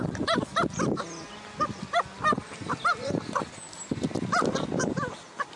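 Pomeranian–Chihuahua mix dog vocalizing in play as it pushes its ball: a string of short squeaky yips, two to three a second, over a low grumbling growl. There is a brief lull, then a fresh burst of yips.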